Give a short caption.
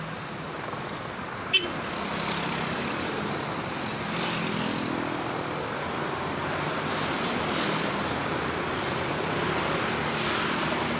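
Road traffic passing on a busy road: cars and trucks going by.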